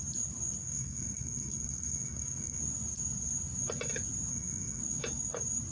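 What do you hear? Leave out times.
Wood campfire crackling.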